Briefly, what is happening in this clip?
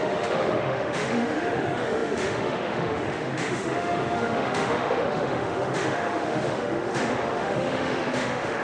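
Indistinct crowd chatter echoing in a large indoor ice arena, with scattered knocks and thumps.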